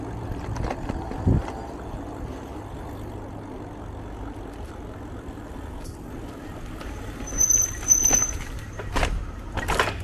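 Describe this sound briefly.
Low rumble of wind and rolling noise on a moving bicycle-mounted camera.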